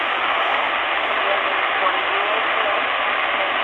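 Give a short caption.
A Sangean ATS-909X2 receiving the Royal Air Force weather broadcast on 5450 kHz in upper sideband: a steady hiss of shortwave static, with a weak voice barely rising above the noise.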